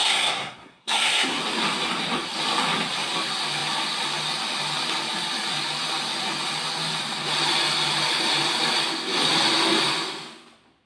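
Electric countertop blender (Miyako) grinding raw rice and ice cubes with milk and water: two short pulses, then a long steady run that winds down about ten and a half seconds in, and starts up again about a second later.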